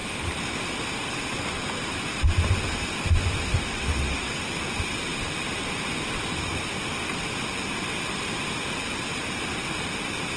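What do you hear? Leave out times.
Steady rush of river rapids.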